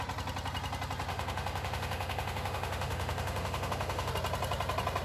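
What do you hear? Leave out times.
Kirloskar Mega T15 power tiller's single-cylinder diesel engine running under load while tilling soil, a rapid, even chugging.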